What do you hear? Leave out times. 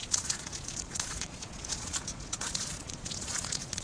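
Light rain falling on an umbrella, a dense run of small irregular drop ticks, with footsteps on a wet paved path.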